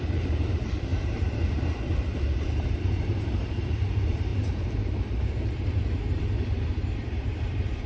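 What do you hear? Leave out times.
Double-stack container freight train rolling past, its well cars' wheels on the rails making a steady low rumble.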